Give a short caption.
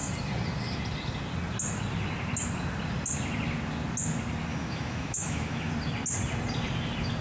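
Backyard ambience.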